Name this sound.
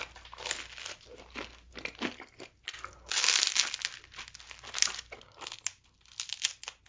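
eating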